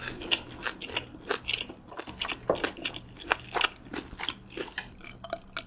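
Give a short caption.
Close-miked chewing and crunching of crispy pork belly and spicy stir-fried noodles.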